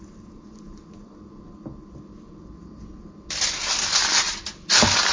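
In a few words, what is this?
aluminium foil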